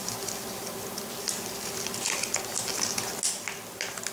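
Paper and foil-plastic toy packaging handled and unwrapped by hand, giving scattered small crinkles and ticks that start about one and a half seconds in and come more often near the end.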